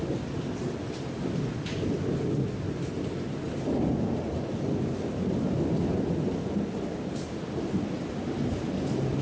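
Thunderstorm: steady rain under a continuous low rumble of rolling thunder, with a few single drops splashing close by.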